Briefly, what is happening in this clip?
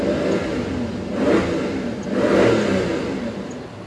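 2015 Mercedes-Benz S65 AMG's twin-turbo V12 free-revving in Park, heard from inside the cabin. It idles between a series of quick throttle blips, each rising sharply and falling back to idle.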